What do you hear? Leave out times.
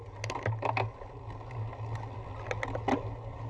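Cyclocross bike being ridden over rough ground.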